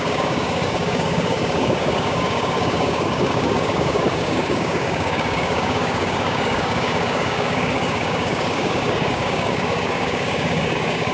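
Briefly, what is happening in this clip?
Small tour boat's engine running steadily as the boat moves across the lake, an even unbroken drone.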